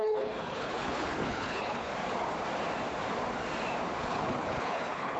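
Electric multiple-unit train horn sounding a quick high-then-low tone sequence, lasting about half a second. The train then runs past at speed with a loud, steady rush of wheels on rail.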